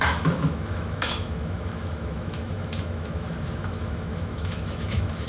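Kitchen knife clinking on the counter and against a whole lobster, with three sharp clicks in the first second and a half, then faint scattered clicks as the blade cuts into the shell, over a steady low hum.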